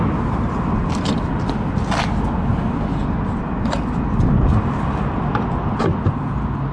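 Steady low rumble of a car, with a handful of sharp clicks and knocks scattered through it; the loudest knock comes about five and a half seconds in.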